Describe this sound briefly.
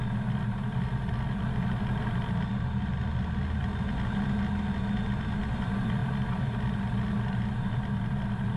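Engine and propeller of a Comco Ikarus C42B ultralight droning steadily inside the cockpit at reduced power on final approach, the low hum shifting slightly a few times.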